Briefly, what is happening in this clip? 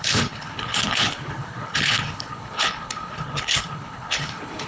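Plastic 4x4 speed cube turned fast by hand: irregular sharp clicks as the layers turn and snap into line, sometimes several in quick succession.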